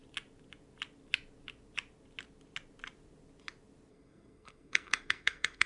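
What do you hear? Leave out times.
Typing on a Copium60 60% mechanical keyboard with lubed Popu switches, a half polypropylene plate and o-ring mount, and GMK keycaps. The typing is fast and continuous.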